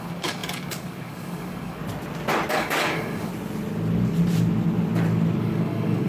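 Three sharp knocks in quick succession about two seconds in, after a few fainter clicks, then a steady low hum from about three and a half seconds in.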